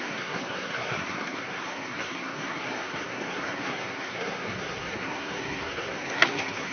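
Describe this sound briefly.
River water running steadily, an even rushing noise with no change, with a few brief sharp clicks on top.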